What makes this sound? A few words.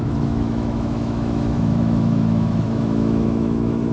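motorcycle engine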